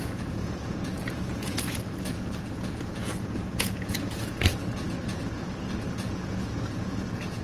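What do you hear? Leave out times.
Eating a fruit-and-nut dark chocolate bar: scattered small crunching clicks.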